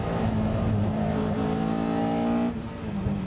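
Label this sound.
race car engine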